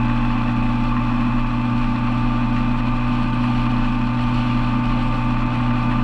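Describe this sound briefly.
Suzuki Bandit 1200's inline-four engine running at a steady motorway cruise.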